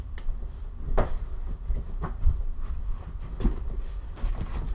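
A person's footsteps crossing a small room, a handful of irregular soft thuds and knocks.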